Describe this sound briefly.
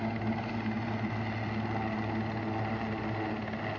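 Large turbine military helicopter flying low: steady turbine whine with the beat of its rotor blades.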